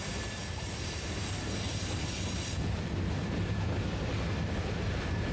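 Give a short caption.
Freight train cars rolling past on a curve.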